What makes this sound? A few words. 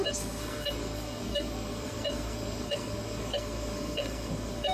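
patient monitor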